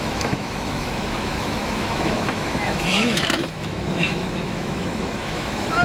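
Steady low engine rumble inside a ferry's enclosed car deck, heard from inside a car. A distant voice calls out briefly about three seconds in.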